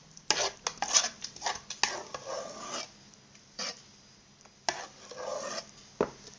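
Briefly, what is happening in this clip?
A spoon scraping and clinking against a glass jar and cookware as apricot jam is spooned into the jar.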